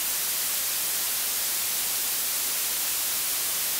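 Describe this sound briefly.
Loud, steady static hiss, even and unbroken, with no match sounds, voices or kicks standing out from it.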